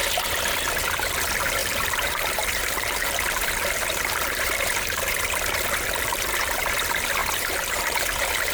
Court-St.-Étienne, Belgique - Ry Sainte-Gertrude stream
The ry Sainte-Gertrude river, a small stream in the woods. Very quiet ambience, woods, water and birds.